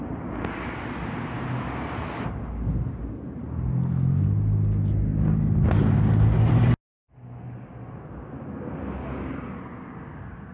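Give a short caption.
Outdoor street sound with road traffic.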